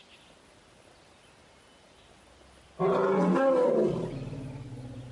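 African elephant giving one loud, harsh roar about three seconds in, after faint background; it dies away into a low, drawn-out tone.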